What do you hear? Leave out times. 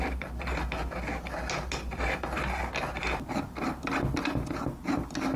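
Fingers turning the knurled rotating nut of an antenna RCU (remote control unit) by hand, screwing it onto the antenna's threaded port: a dense run of small scratchy rubs and clicks of skin on knurled metal and the threads turning. The nut is being hand-tightened to seal the rubber gasket against water.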